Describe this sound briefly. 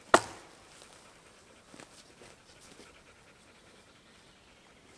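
Wood being sawn by hand.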